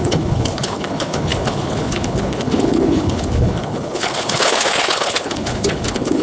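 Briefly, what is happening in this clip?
Altambasi pigeons cooing.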